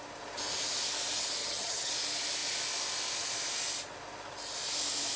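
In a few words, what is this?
band saw, disc sander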